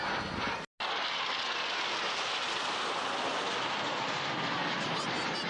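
Jet engine noise from Kawasaki T-4 jets flying overhead in an air display: a loud, steady rush of sound that drops out for a moment about half a second in and then carries on evenly.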